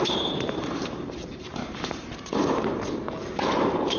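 Tennis ball struck by racket strings and bouncing on the court, with sharp pops at the start and again about three and a half seconds in, echoing in an indoor hall. Running footsteps can be heard between the shots.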